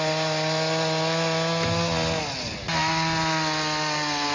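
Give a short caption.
Sawmill saw cutting timber under power.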